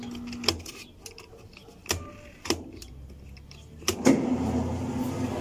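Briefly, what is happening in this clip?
A few clicks of the Maytag top-load washer's control dial being turned.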